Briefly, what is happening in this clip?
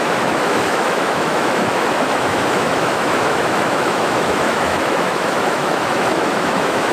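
Fast-flowing river water rushing over rocks in a steady, continuous churn.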